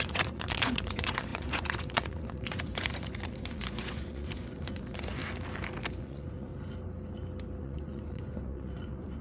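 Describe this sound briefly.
Plastic treat bag crinkling and rustling as it is handled.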